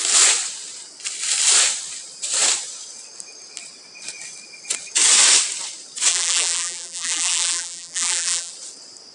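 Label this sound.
leaves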